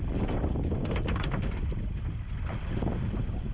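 Wind buffeting the microphone on a boat, a steady low rumble, with water slapping and splashing against the hull in short bursts around the middle.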